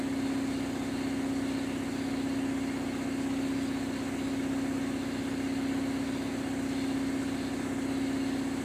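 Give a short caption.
Steady machine hum from a running motor, one even pitch with no change.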